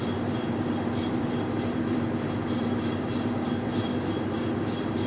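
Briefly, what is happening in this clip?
Steady droning hum of kitchen ventilation, with a constant low tone and a faint high whine.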